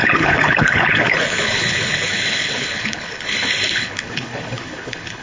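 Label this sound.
scuba bubbles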